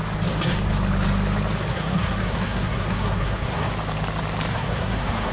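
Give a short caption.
Pointed-gourd curry boiling in a wide metal kadai over a wood fire, bubbling steadily with a few sharp pops, over a steady low hum.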